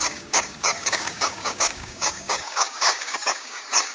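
European hedgehog sniffing and snuffling as it forages with its nose in the grass: an irregular run of short, noisy sniffs, about three or four a second.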